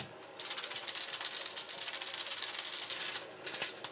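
Ice rattling in a metal cocktail shaker shaken hard and fast for about three seconds, after a single sharp knock just before.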